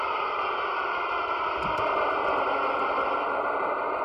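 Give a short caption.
A steady hissing noise.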